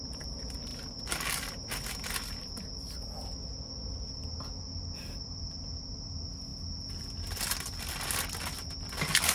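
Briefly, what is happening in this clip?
Plastic food packets crinkling in irregular bursts as they are picked up and handled.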